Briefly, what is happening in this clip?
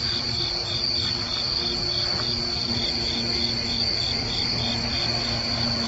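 Crickets and other night insects chirping.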